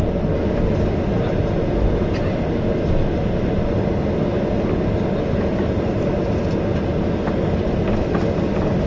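Cabin noise of a Boeing 737-800 taxiing, its CFM56-7B turbofan engines running at idle: a steady hum and rush with a few faint ticks.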